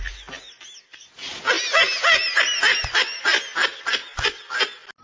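Laughter track: laughing in quick repeated bursts. It fades out at the start, pauses for about a second, then starts again about one and a half seconds in and stops just before the end.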